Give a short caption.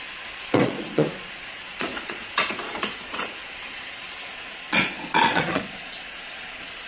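Steady hiss of light rain.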